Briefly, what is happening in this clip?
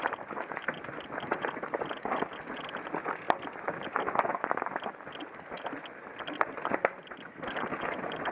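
Mountain bike descending a rocky, rooty dirt trail: tyres rolling over stones and roots with a steady clatter and frequent sharp knocks as the bike rattles over the rough ground.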